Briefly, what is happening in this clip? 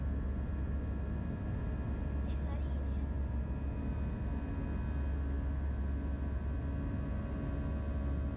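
Airbus A319 cabin noise while climbing out: a steady, loud low rumble of the jet engines and airflow, with several steady whining tones over it.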